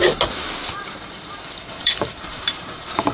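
A wooden spoon stirring and scooping cooked rice in a small stainless steel pot, with a few sharp knocks of the spoon against the dishes. The loudest knock comes about two seconds in.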